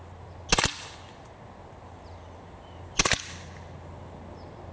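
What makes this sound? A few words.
air gun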